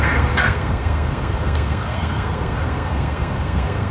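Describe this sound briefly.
Outdoor ambience: a steady low rumble.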